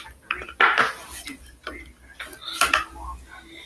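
Hard plastic phone case clicking and snapping as fingers pry at it to pull it off the phone: a few sharp clicks, the loudest about a second in and near three seconds.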